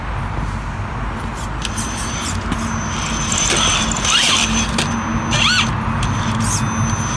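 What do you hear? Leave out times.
Traxxas TRX-4 RC crawler's electric motor and geared drivetrain whining in short bursts of throttle as the truck climbs over cobblestone curbs, with a few rising whines as it speeds up.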